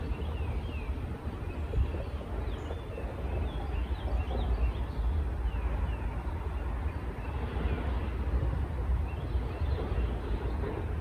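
Outdoor lakeside ambience: birds chirping, many short quick calls scattered throughout, over a steady low rumble and a soft even rustle of wind through the trees.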